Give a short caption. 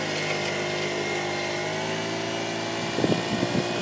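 Radio-controlled scale-model Caterpillar wheel loader running, its motors giving a steady whine of several tones as it pushes gravel.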